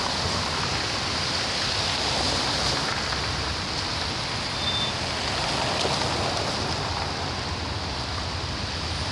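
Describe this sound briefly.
Heavy city road traffic on a wet, slushy road: a steady hiss of tyres on wet asphalt over the low rumble of car engines.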